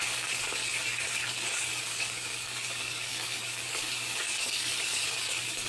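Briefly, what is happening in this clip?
Food frying in hot oil: a continuous sizzle with irregular crackles and pops, over a faint steady low hum.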